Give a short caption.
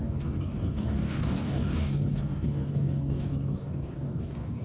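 Diesel engine of a single-deck ADL Enviro200 bus, heard from inside the saloon.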